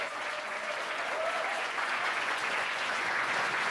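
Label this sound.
audience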